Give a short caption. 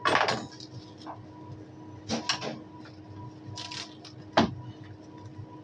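Scattered short knocks, clicks and rustles of food handling, meat slices and a tray being moved about on a stainless steel counter, over a steady electrical hum of kitchen equipment.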